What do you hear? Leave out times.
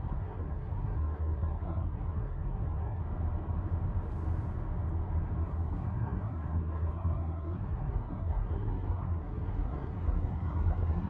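Steady low rumble of road and engine noise heard inside a moving car's cabin on a highway.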